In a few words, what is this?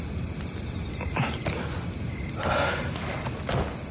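cricket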